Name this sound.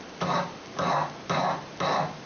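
metal file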